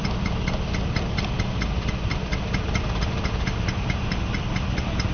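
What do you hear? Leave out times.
Vintage Vespa Sprint scooter's two-stroke single-cylinder engine running while the scooter is ridden: a steady low rumble with a fast, even ticking on top.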